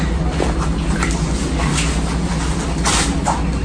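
Steady low room hum with a few faint taps and a soft rustle from hands handling a gauze bandage at an air rifle's barrel.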